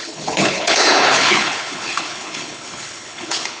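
Land Rover Defender 90 side door being opened by hand: a short click, then a louder clunk about a second in as the latch releases and the door swings open, and another faint click near the end.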